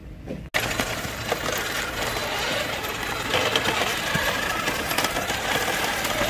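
Radio-controlled trail truck's small electric motor and gears whirring, with rattling and clicking from the chassis, starting abruptly about a second in.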